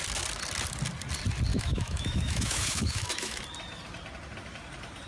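Handling noise as a leather high-top sneaker is lifted from its box: rustling of tissue paper and soft bumps, settling down about three and a half seconds in. Faint bird chirps sound in the background.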